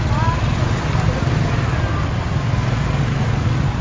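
Steady low rumble of outdoor background noise, with faint distant voices briefly near the start.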